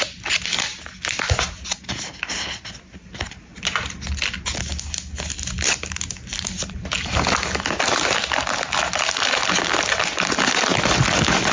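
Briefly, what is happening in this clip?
Plastic candy wrappers crinkling and tearing as sweets are unwrapped by hand, a dense crackle that goes on and off.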